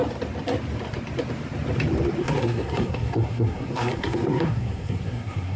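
Irregular clicks and knocks of hands working on the wiring inside a washing machine's base, over a steady low hum.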